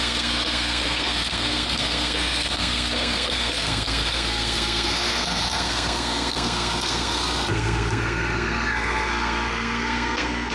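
Diesel engine of a small Caterpillar-Mitsubishi MS010 crawler excavator running steadily as it digs, with idling tractors alongside and scattered sharp clanks and knocks. The engine note shifts about two-thirds in.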